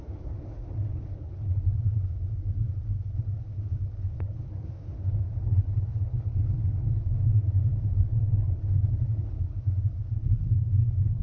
Stalos, Crete, in a concrete tube - hydrophone in a sand
hydrophone buried in the sand at the concrete tube